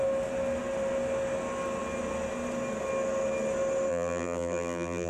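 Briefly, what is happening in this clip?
A JR 485-series electric train ('Hana' set) rolling slowly past, giving a steady hum with a few held whining tones over the rumble of the wheels.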